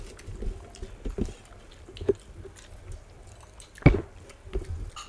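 Close-up eating by hand: chewing, with soft wet smacks and small clicks as fingers mix rice and curry on steel plates. One sharper knock about four seconds in.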